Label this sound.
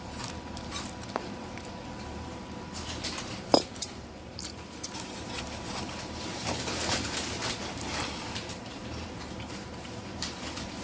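plastic utensil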